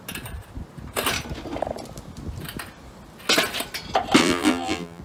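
Metal clinking and creaking from an engine hoist and its chain as the rear axle hanging from it shifts. There is one bout about a second in and a louder cluster of clanks and squeaks from about three and a half to four and a half seconds in.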